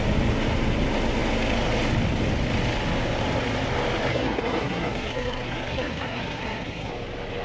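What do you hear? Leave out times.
Eurocopter EC135 T2i twin-turbine rescue helicopter lifting off and climbing away: steady rotor and turbine noise with a high whine.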